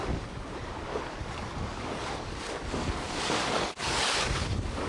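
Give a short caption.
Water rushing and splashing along the hull of a Neptune 24 sailboat under sail through choppy waves, with wind buffeting the microphone.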